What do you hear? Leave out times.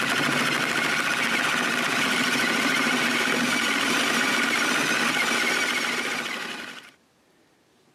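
Power drill boring a 1.5-inch entrance hole with a wood bit through a wall of branch sticks.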